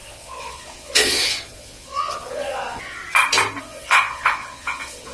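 Metal kitchen utensils clinking against steel pots and plates: a short scraping rush about a second in, then a series of sharp clinks in the second half.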